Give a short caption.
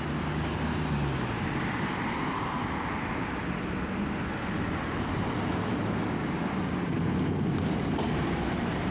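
Street traffic with a tram running on in-street track, wheel and running noise mixed with car engines.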